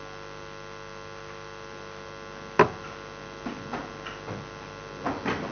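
Steady electrical mains hum, with one sharp knock about two and a half seconds in and a few faint soft sounds afterwards.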